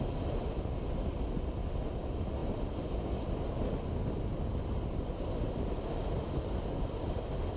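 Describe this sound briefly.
Steady rush of wind over the camera microphone while riding at road speed on a 2006 Suzuki DR650SE, with the bike's single-cylinder engine running underneath.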